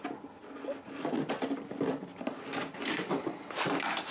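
A bungee cord being unhooked from a red plastic gas can held under an ATV's plastic front fender: light rustling and scraping of cord and plastic, with several sharp clicks in the second half.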